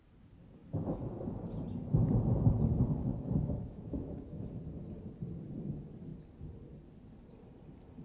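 A roll of thunder: a low rumble that starts suddenly about half a second in, swells louder around two and a half seconds in, and slowly fades away.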